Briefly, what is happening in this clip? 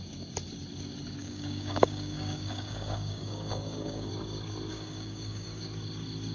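Crickets and other night insects trilling steadily in several high pitches.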